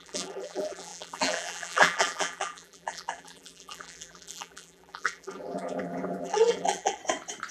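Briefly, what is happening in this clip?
Two kittens eating wet food from a shared bowl.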